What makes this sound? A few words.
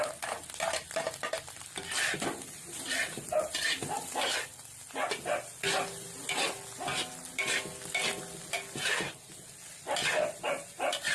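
wok stir-frying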